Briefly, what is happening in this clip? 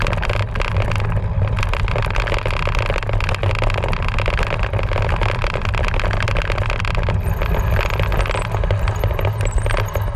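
Steady wind rush on the microphone and the rattling and crunching of a cyclocross bike ridden over rough ground.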